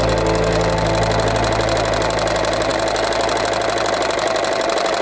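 Vintage sewing machine running steadily, freshly cleaned and oiled, its hook and shafts turning with a rapid, even mechanical clatter.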